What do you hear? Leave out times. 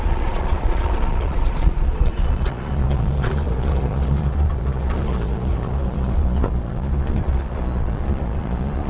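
City bus driving, heard from the driver's cab: a steady low engine and road rumble, with a few sharp clicks and knocks.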